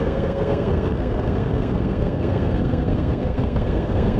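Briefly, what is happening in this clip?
A 2003 Honda CBR F4i's 600cc inline-four running at road speed under wind and road noise.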